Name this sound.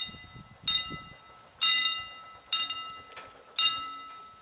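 crossing bell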